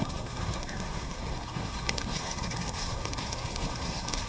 Opechensky Posad, Novgorodskaya region, Russia - Opechensky Posad August 07 2011 night
Night recording of camp-fire in small Russian town.